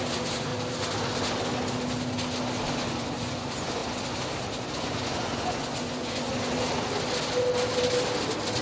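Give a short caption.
Waste paperboard handling machinery running.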